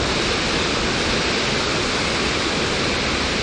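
Steady, even rushing of running water, with no pauses or changes.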